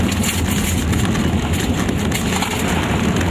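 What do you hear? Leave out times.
Rain and tornado-borne debris pelting a moving vehicle's roof and windows: a dense spatter of small hits over a loud, steady roar of wind and vehicle noise.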